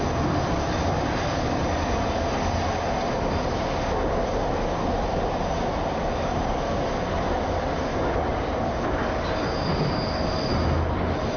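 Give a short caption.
Ezh3 metro car running through a tunnel, heard from inside the passenger car: a steady loud rumble of wheels on rails.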